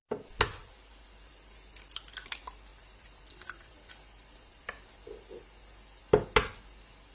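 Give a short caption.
Tomatoes and green peppers frying gently in a pan with a faint steady sizzle.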